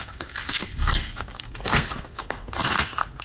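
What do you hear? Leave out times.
Soft modelling clay being peeled out of a plastic tray and pulled apart by hand, giving a run of sharp crackles and small tearing sounds.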